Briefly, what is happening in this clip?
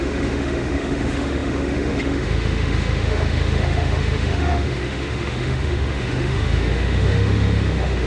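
A vehicle engine idling steadily under indistinct voices of people talking nearby.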